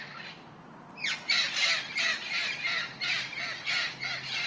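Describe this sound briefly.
Birds squawking and calling in rapid runs of short calls, in bursts with brief pauses between them.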